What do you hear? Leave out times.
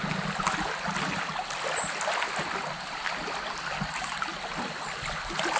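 Small lake waves lapping against a rocky shore, a steady wash of water broken by frequent little splashes.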